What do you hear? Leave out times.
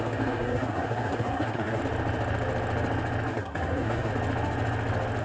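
Brother NV2600 lockstitch sewing machine stitching steadily at speed, topstitching a seam in linen.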